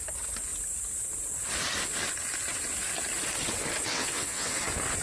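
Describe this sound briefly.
Dry fallen leaves rustling and crunching in a few short, irregular bursts, as someone shifts about on the leaf litter, over a steady high hiss.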